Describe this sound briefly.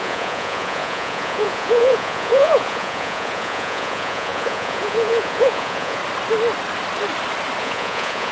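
Shallow rocky stream running and splashing steadily over stones.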